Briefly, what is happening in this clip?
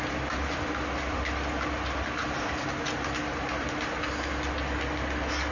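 A small dog's claws clicking irregularly on a hard floor, over a steady faint hum.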